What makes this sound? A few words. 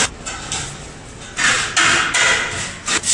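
trowel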